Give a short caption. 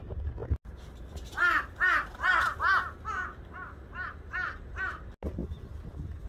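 Crow cawing.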